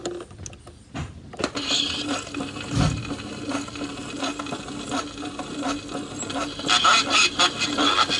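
GAF Talking View-Master playing the small record on its reel: a click about one and a half seconds in, then a steady low hum under noisy, lo-fi playback that grows louder in short bursts from about six and a half seconds in.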